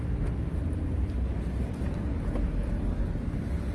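Car engine idling with a steady low rumble. A few faint clicks sound over it, with a sharper knock near the end.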